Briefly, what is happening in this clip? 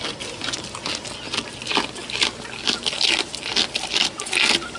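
A goat feeding close to the microphone: irregular crunching and chewing noises, some louder than others.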